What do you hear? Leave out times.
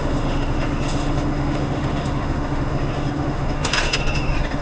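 Fishing boat's engine and hydraulic line hauler running with a steady low hum while halibut longline gear is hauled aboard, with scattered sharp clicks and knocks of gear.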